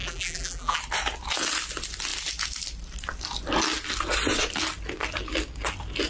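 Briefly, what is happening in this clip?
A person chewing and biting dumplings close to the microphone: a dense run of short wet smacks, clicks and crunches.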